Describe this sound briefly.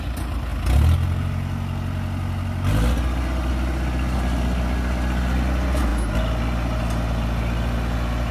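Diesel engine of a tracked rice harvesting machine in deep mud, revving up in steps and holding high under load.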